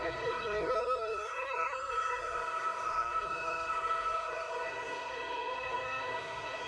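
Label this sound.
warning siren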